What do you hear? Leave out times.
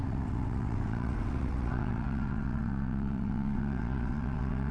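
CFMoto CForce 1000 ATV's V-twin engine running under way.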